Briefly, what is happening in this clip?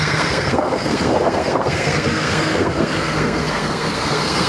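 Busy road traffic: engines of motorcycles, an auto-rickshaw, buses and a truck running close by, making a steady, loud mix of engine hum and road noise.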